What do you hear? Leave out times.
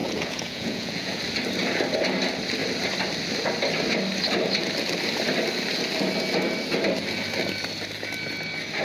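Crawler bulldozer at work: its engine runs steadily under a dense, gritty crackle of tracks and pushed stone and dirt, with short high squeaks now and then.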